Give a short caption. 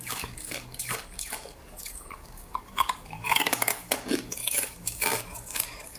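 Hard ice cubes being bitten and chewed, a long run of sharp, closely spaced crunching cracks as the ice breaks between the teeth.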